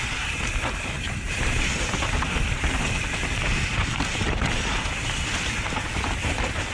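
Santa Cruz Nomad 4 mountain bike descending a dirt forest trail, heard from the bike: a steady rush of tyres over dirt and leaves, with frequent rattles and clicks from the bike as it rolls over roots and bumps, and one sharper knock a little past halfway.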